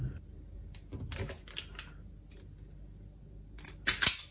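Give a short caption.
Automatic wire stripper at work on coaxial cable: quiet handling and small clicks.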